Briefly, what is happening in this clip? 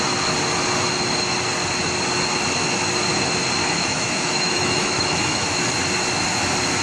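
Steady running noise of an HDPE silicon-core pipe extrusion line: a continuous machine hiss with a steady high whine and a fainter low hum, unchanging throughout.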